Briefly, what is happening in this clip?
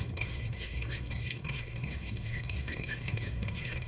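A metal fork beating egg yolks in a ceramic bowl.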